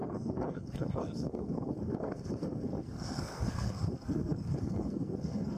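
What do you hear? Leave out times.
Steady wind noise on the microphone mixed with water sloshing and splashing against a kayak's hull on choppy water.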